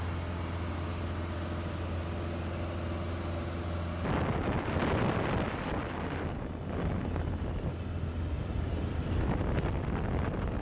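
1939 Piper J-3 Cub's engine and propeller droning steadily in cruise flight. About four seconds in, the sound changes to a rougher rush of wind noise with uneven swells, the engine still running beneath it.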